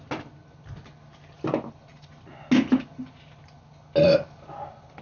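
A man burping: a few short belches, the loudest about three seconds in and just after four seconds in.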